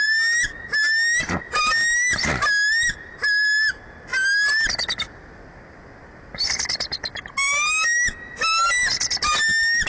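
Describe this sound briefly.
A pair of bald eagles calling together: loud bouts of high-pitched, rapid piping chatter, each a quick run of short upward-sliding notes, broken by brief pauses. This is territorial alarm calling at an intruding immature bald eagle.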